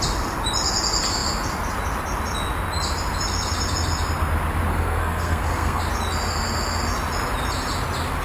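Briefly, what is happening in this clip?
Woodland ambience: high chirping in short repeated phrases of fast pulses, over a steady hiss and a low rumble.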